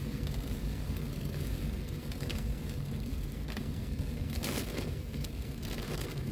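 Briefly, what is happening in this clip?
Heavy rain falling on a car's roof and windshield, heard from inside the moving car over the low rumble of the engine and tyres on a wet road.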